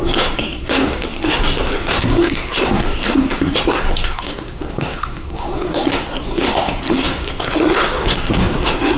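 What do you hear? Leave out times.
Fresh black grapes being bitten and chewed close to the microphone: wet squishing with a dense run of irregular juicy clicks and crackles.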